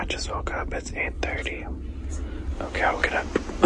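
People whispering to each other over a low steady hum, with a short loud bump just before the end.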